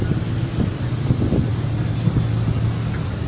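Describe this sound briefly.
Street traffic in a slow queue: cars and a city bus idling and creeping along, a steady low engine hum.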